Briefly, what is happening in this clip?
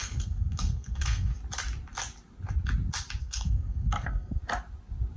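Close-up eating of boiled whole lobster.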